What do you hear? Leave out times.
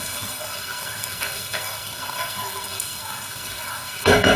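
Wooden spoon stirring asparagus and onions in a frying pan, with a faint sizzle and soft scraping.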